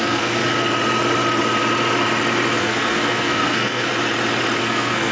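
Vehicle engine idling steadily, heard close up with the hood open, with a thin steady whine that fades out about halfway through.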